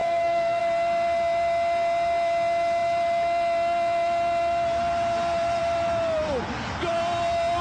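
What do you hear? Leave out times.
Brazilian football commentator's long shouted "goool", celebrating a goal.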